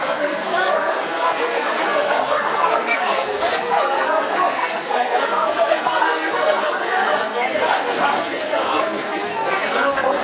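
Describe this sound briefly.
Crowd chatter: many people talking over one another at once, a steady hubbub filling a crowded room.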